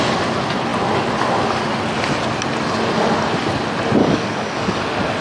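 Wind buffeting the microphone over river water, with the faint steady hum of a boat engine underneath. A sharp click comes near the middle and a brief low thump about three and a half seconds in.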